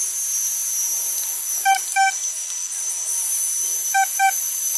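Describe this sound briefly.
Metal detector giving short, same-pitched beeps in four groups of two or three as it is passed over a buried metal target, signalling the target's position.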